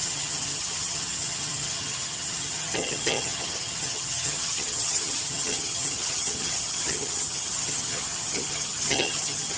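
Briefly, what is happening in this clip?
Curry paste and kerisik sizzling in a stone-coated non-stick wok, stirred with a wooden spatula that scrapes and knocks against the pan a few times.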